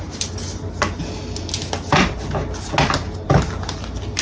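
Tarot cards being handled and set down on a glass-topped table, giving about four light taps and slaps spread over a few seconds.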